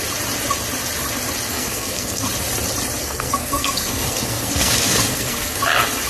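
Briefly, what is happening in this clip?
Kitchen tap running steadily into a stainless steel sink, the stream falling over a bathing sun conure. A few sudden short sharp sounds stand out here and there.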